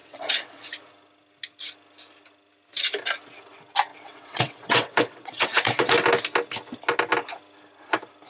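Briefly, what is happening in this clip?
Hands working a replacement rubber sump seal into the plastic sump of a dishwasher's stainless steel tub: irregular bursts of clicking, scraping and light clattering against metal and plastic, broken by short pauses.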